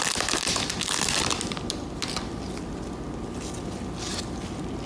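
Trading-card pack wrapper crinkling as it is torn and pulled off the cards, stopping about one and a half seconds in; after that only a few faint taps of the cards being handled.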